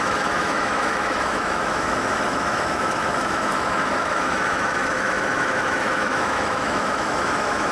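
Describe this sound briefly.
CBFI HYF50 plate ice machine running with a steady mechanical hum.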